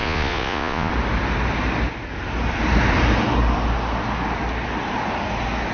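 City street traffic: cars driving past with a steady low rumble, swelling about two to three seconds in as a car goes by, and a brief thin high whistle just before.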